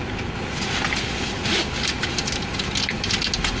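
Light, irregular clicks and rustles of something being handled at close range, over a steady low background hum inside a car.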